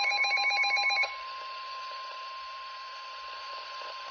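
Midland weather radio's fast warbling alert alarm sounding over a steady single tone, the NOAA Weather Radio warning tone that signals a tornado warning. The warbling alarm cuts off about a second in, and the steady tone carries on more quietly.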